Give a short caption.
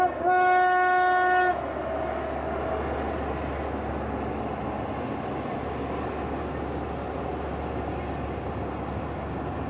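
Freight train hauled by two diesel locomotives, its engines and wagons giving a steady drone.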